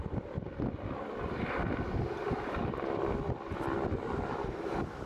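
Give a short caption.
Aerospatiale Squirrel helicopter's turbine and rotor running in flight.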